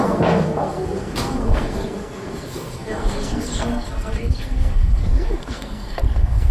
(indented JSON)
{
  "title": "Mitte, Berlin, Deutschland - Congregation",
  "date": "2013-04-21 10:30:00",
  "description": "Congregation leaves St.Michael after Sunday's mass. The difference between the two soundscapes is always fascinating for me, & there's hardly anything more drawing me in than the sound of the human voice. \"h2\".",
  "latitude": "52.51",
  "longitude": "13.42",
  "altitude": "38",
  "timezone": "Europe/Berlin"
}